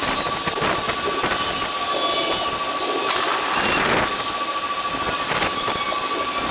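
Outdoor thunderstorm ambience sped up twenty times, its wind and weather noise squeezed into a steady hissing rush full of rapid flickering clicks, with a constant thin high tone. A brief brighter surge comes about three and a half seconds in.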